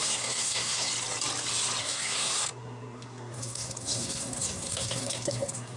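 Kitchen tap running into a stainless steel pot of glutinous rice being rinsed; the flow cuts off suddenly about two and a half seconds in. Then the cloudy rinse water is poured off the rice through a strainer lid and splashes into the sink, over a steady low hum.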